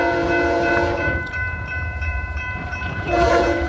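Diesel locomotive air horn sounding for a grade crossing: one blast that ends about one and a half seconds in, then a short blast near the end. Under it the crossing bell rings steadily, with a low rumble of the approaching train.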